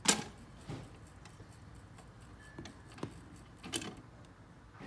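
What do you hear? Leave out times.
Magnavox Micromatic record changer cycling: a scattered series of light mechanical clicks and clunks from the changer mechanism.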